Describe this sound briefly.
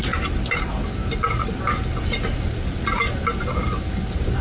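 Plastic spatula scraping and tapping inside a metal can as canned chicken is scooped into a cast iron skillet of broth: faint, scattered light clicks and taps over a low steady hum.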